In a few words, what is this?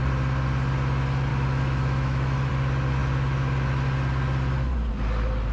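tractor engine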